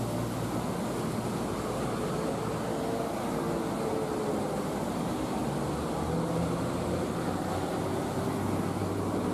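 Steady traffic on a wet road: buses, trucks and cars going by with a constant tyre hiss and a low, wavering engine drone.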